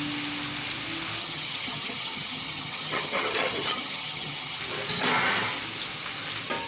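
Brinjals in oil and tamarind gravy sizzling and bubbling in a steel kadai over a gas flame: a steady hiss, with a short louder rush of noise about five seconds in.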